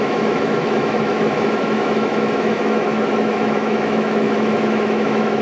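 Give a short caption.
Old metal lathe running steadily, spinning a large disc in its chuck, a constant hum made of several steady tones.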